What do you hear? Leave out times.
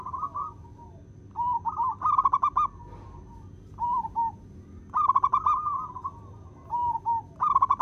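Zebra dove (perkutut) cooing over and over.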